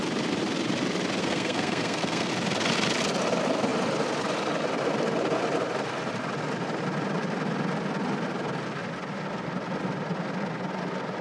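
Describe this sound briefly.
Automatic car wash heard from inside the car.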